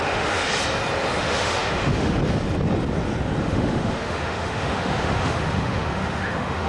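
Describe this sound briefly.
Building demolition work: heavy machinery running, with irregular surges of crunching and scraping debris.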